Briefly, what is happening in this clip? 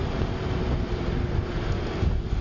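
Motorcycle engine running steadily while riding in traffic, with road noise and wind buffeting the microphone.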